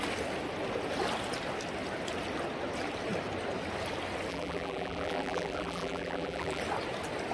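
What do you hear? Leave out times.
Swift river current rushing steadily.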